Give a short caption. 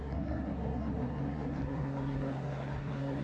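Farm tractor's diesel engine running steadily under load, driving a rear-mounted snowblower that is throwing snow.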